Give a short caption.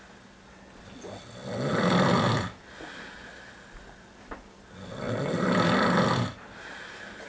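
A sleeping man snoring.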